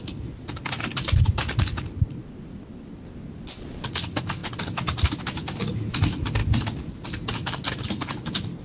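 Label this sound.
keyboard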